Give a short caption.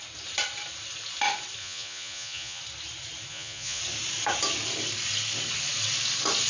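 Onions and tomatoes sizzling in hot oil in a metal wok, with a slotted metal spoon clicking against the pan now and then.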